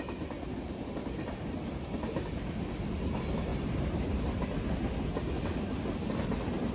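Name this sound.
freight train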